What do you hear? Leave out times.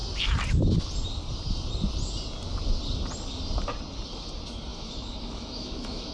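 Outdoor ambience: small birds chirping over a steady high hiss.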